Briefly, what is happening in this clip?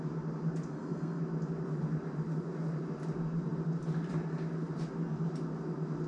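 Steady low electrical hum of a kitchen appliance.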